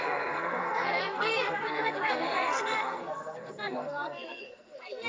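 Several people talking over one another, a murmur of overlapping voices that drops away briefly near the end.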